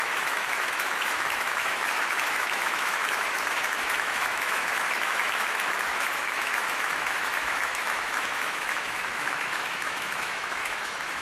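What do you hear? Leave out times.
Concert hall audience applauding.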